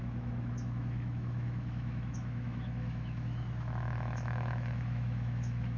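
Cessna 182P Skylane's six-cylinder Continental engine and propeller running at low taxi power, a steady low drone. A few short high chirps sound over it.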